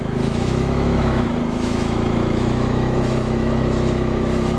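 Motorcycle engine running at a steady note as the bike rides along, its pitch dipping briefly about one and a half seconds in.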